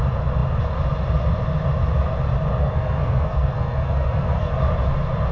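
Suzuki GSX-R125 motorcycle ridden at a steady speed, heard from on the bike: a steady low engine drone mixed with road and wind rumble, cutting off abruptly at the end.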